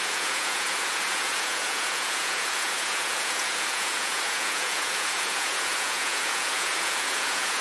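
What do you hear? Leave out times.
Rain falling, in three segments that change abruptly: a quieter stretch.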